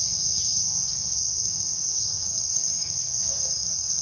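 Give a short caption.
A steady, high-pitched drone of many insects calling together, unbroken and loud.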